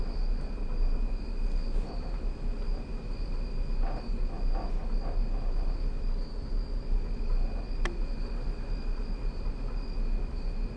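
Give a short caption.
Steady high insect trill, cricket-like, over a low rumble of ambience.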